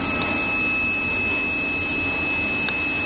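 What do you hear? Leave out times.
Workshop machinery running steadily: a constant high-pitched whine over a low mechanical hum.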